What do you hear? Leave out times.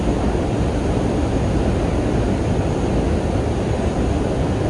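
Shallow stream flowing steadily over sand and stones, giving an even, unbroken noise of running water.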